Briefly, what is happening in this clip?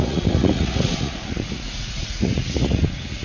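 ROD 2-8-0 steam locomotive No. 5322 working slowly past with uneven low rumbling and thumps.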